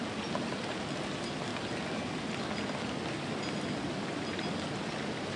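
Steady rain falling, an even patter with scattered single drops ticking.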